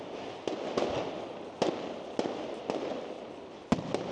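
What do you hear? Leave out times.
Aerial fireworks display going off in quick, irregular succession: many sharp bangs over a continuous crackle.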